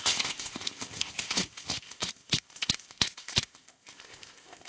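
Airsoft gun firing semi-automatic, about seven sharp shots roughly a third of a second apart, after a second or so of rustling.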